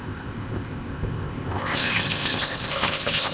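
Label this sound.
frying food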